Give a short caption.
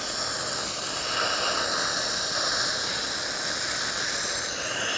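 Dental air-water syringe spraying and high-volume suction hissing steadily as phosphoric acid etchant is rinsed off prepared teeth.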